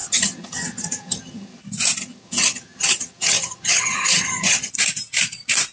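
Scissors cutting through white fabric, a run of faint, crisp snips at about two a second starting about one and a half seconds in.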